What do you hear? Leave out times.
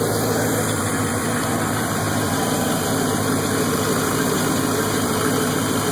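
Ford 351 Windsor V8 marine engine with throttle-body fuel injection running steadily.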